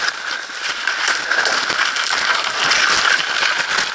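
Dry twigs and branches snapping and crackling in forest undergrowth as something moves through the brush, in irregular cracks with rustling between them and the loudest burst of snapping about three seconds in.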